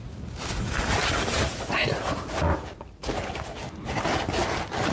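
Close-miked rustling and light tapping as a quilted fabric pouch and the pink packaging inside it are handled, with a soft thump about two and a half seconds in.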